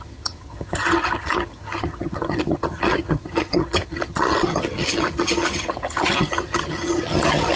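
Close-miked chewing of a mouthful of cheeseburger: soft, wet mouth sounds with many quick clicks and smacks, two of them sharper, near the middle and about two-thirds through.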